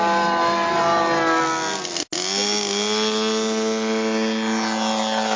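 Engine of a large radio-controlled model tow plane running steadily at high power, towing a model glider off the grass for take-off. The sound breaks off for an instant a little before halfway, then settles back to a steady pitch.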